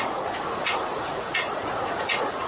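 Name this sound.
ticking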